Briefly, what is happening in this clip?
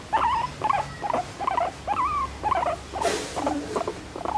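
Guinea pig chattering.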